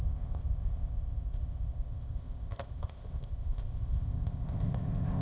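Steady low rumble of engine and road noise inside the cabin of a 2016 Subaru WRX STI, a turbocharged flat-four, while it is driving.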